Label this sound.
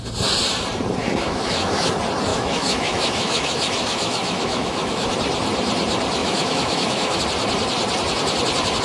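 firework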